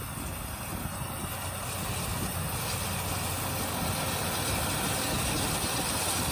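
Yanmar YH 850 rice combine harvester running steadily while cutting rice: diesel engine hum together with the clatter and rush of the cutter bar and threshing drum, growing a little louder as the machine approaches.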